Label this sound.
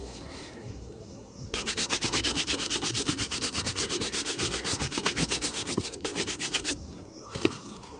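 shoe brush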